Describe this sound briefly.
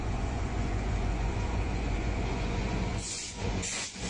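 TCDD DE 22000-class diesel-electric shunting locomotive running as it hauls passenger coaches into the station, growing louder as it approaches and passes.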